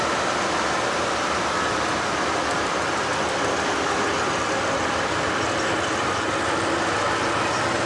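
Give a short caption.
Railway locomotive running steadily close by: a loud, even noise with a few faint steady tones through it, unchanging throughout.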